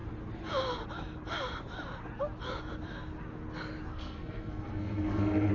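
Film soundtrack: short, scattered gasps and cries from frightened people over a low steady hum that grows louder near the end.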